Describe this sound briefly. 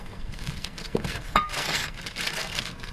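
Metal baking pans knocking and scraping on a wooden table while freshly baked round loaves are turned out of them, with irregular rustling between the knocks.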